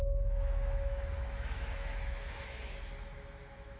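A sound-design hit: a deep rumble that starts suddenly, with a steady hum on top and a hiss above, slowly fading over a few seconds.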